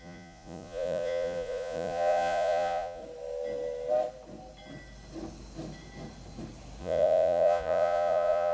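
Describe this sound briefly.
Steam locomotive No. 85's whistle sounding a chord of several notes at once in a long, long, short, long pattern, the grade crossing signal, with brief toots between. Steam hisses under it as the train passes.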